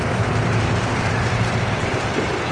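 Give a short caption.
MARC commuter train rolling slowly past: a steady rumble and rattle of steel wheels on rail and the coaches' running gear, with a constant low hum underneath.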